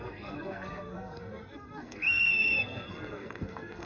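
A single short, steady blast of a referee's whistle about two seconds in, over faint chatter from players and spectators.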